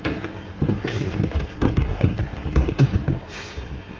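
Computer keyboard being typed on: a run of short, irregular key clicks as numbers are keyed in.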